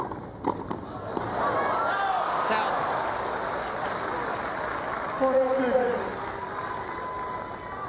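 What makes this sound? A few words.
tennis rally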